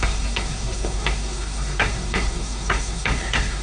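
Chalk writing on a blackboard: a string of quiet, irregular sharp taps as the chalk strikes and lifts from the board between strokes.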